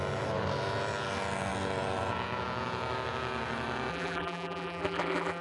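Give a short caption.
Small moped engines racing, their pitch rising and falling as the bikes rev and pass, with several engines running over one another.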